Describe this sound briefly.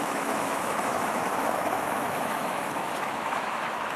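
Road traffic.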